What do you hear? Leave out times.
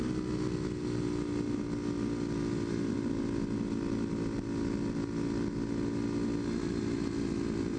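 Kawasaki KLX250SF's single-cylinder four-stroke engine, breathing through a Muzzy aftermarket exhaust, running steadily at cruising speed.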